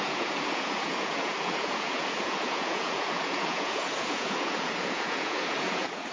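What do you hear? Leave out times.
Small, shallow stream running over stones, a steady rush of water.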